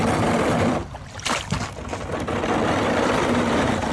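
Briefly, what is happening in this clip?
Kayak paddle splashing and churning shallow water as a small plastic kayak pushes off a muddy bank.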